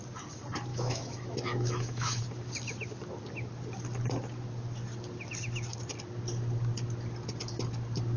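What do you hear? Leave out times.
Muscovy ducklings peeping in short groups of quick high chirps, with scattered small splashes and clicks from the ducklings in a shallow tub of water. A steady low hum runs underneath.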